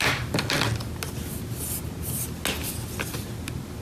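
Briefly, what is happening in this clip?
Small handling sounds of art supplies: a few sharp clicks and taps.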